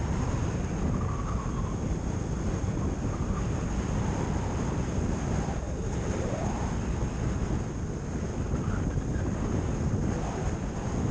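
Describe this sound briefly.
Touring motorcycle on the move: the engine's steady drone under heavy wind rush on the mounted microphone.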